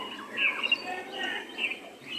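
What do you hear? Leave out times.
Small birds chirping in the open, short high chirps repeated in quick succession over a low outdoor background, with a couple of sharp knocks.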